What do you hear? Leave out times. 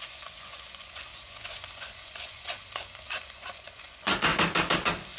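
Drained rice sizzling in hot olive oil in a stainless steel pot as a wooden spoon scrapes it out of a fine mesh strainer, with small scraping clicks.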